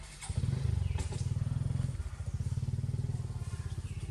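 A small engine running close by. It comes in suddenly about half a second in as a rapid low pulsing, loudest for the first second and a half, then keeps running steadily.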